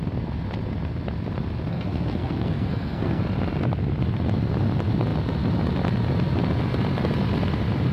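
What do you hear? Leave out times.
Kawasaki ER-6n's parallel-twin engine running at road speed under heavy wind buffeting on the phone's microphone.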